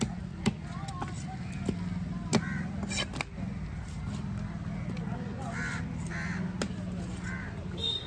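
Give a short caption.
A heavy knife strikes a wooden log chopping block in sharp knocks at irregular intervals as a red snapper is cut up. Crows caw repeatedly over a steady low background hum.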